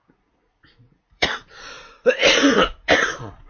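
A person coughing in a fit of about four coughs, starting about one and a half seconds in, the loudest near the middle.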